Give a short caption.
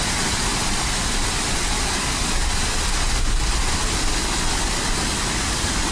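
Steady rushing noise of falling water.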